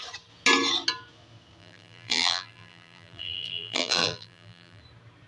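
Metal spatula scraping and knocking against the pan in a few short strokes, a second or two apart, while stirring thick, foaming sugar syrup as it reduces. A brief ringing clink comes about three and a half seconds in.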